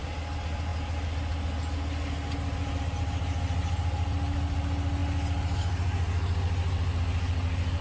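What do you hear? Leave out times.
2019 Ram 1500 Laramie pickup's engine idling steadily, a low even hum, just after being started by the key fob's remote start.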